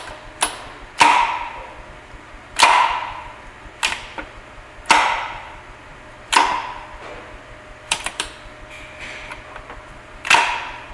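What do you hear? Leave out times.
Sharp metallic clicks and clunks, about a dozen at irregular spacing, each ringing briefly in the cast gearbox case, as the selector of a Ford Type E Rocket four-speed gearbox is moved through the gears. The spring-loaded detent plunger snaps into each gear position, giving positive engagement.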